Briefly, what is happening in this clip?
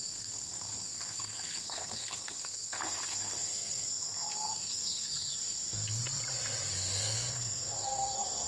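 Loud, steady chorus of insects.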